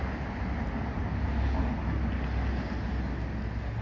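Steady low rumble of city street traffic with a general outdoor hum.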